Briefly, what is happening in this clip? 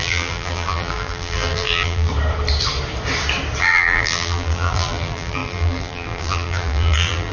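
Eating sounds: faint wet smacking and squishing as rice and curry are mixed by hand and chewed.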